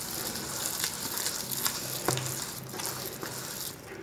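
A hand rubbing and squishing a thick spice paste around a stainless steel bowl: a faint, gritty scraping hiss with a few soft clicks.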